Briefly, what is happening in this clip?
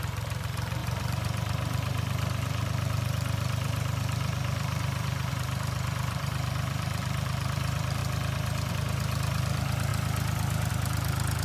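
Massey Ferguson 3060 tractor's diesel engine running steadily while driving a rotovator, with a hiss from the tines churning soil over the engine drone.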